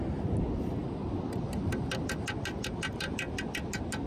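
A quick, even run of sharp clicks, about six a second, starting about one and a half seconds in, over a steady low background hiss.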